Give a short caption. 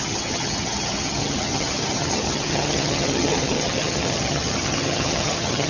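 Steady rush of the Kiyomizu River, a shallow mountain stream, flowing over rocks.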